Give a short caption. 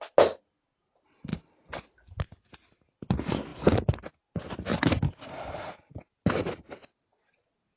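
Irregular knocks, thunks and scrapes of a cardboard box and a wooden board with a saw blade in it being handled and shifted about.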